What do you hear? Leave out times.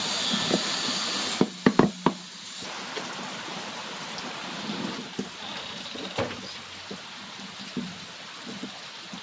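Metal parts of a Super Cup 100cc engine's crankcase clicking and knocking as gears, shafts and the case halves are fitted together by hand, with a few sharp metallic clicks over a steady background hiss.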